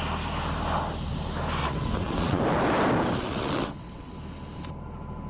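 Airman PWP60S engine-driven air plasma welder-generator running with a steady low hum, overlaid by a loud rushing hiss that cuts off suddenly about four seconds in. A thin steady whine runs on from about halfway.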